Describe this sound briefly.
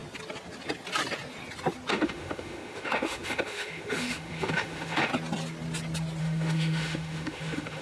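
Irregular clicks, knocks and rubbing of plastic interior trim panels and carpet being handled and pressed back into place in a 2004 Honda Civic.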